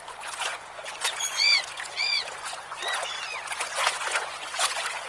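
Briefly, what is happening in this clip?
Shallow sea water splashing and trickling at the shore in a steady wash of small splashes.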